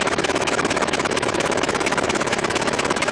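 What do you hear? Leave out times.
Inside the cockpit of a UH-60 Black Hawk helicopter in flight: the loud, steady mixed noise of its twin turboshaft engines, transmission and main rotor.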